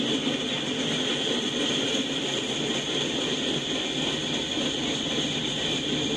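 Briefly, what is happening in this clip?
Freight cars rolling past on the rails, heard through a live train cam: a steady noise of wheels on track, unbroken throughout.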